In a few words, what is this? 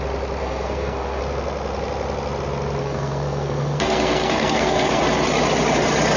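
tractor engine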